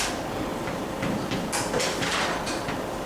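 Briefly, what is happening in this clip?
Chalk writing on a blackboard: a string of sharp taps and short scratchy strokes as letters are chalked up, irregular, with a couple of longer scrapes.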